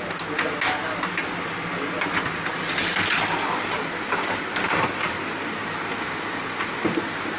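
Handling sounds on a Canon imageRunner 2520 copier: scattered sharp plastic clicks and knocks with some rustling as the bypass tray's paper guide is pushed against the paper stack, the loudest clicks about half a second in and about four and a half seconds in.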